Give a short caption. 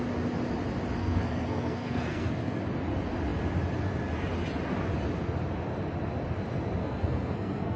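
A 200–500 L industrial mixer running, its agitator arms turning in the stainless steel bowl, giving a steady mechanical running noise.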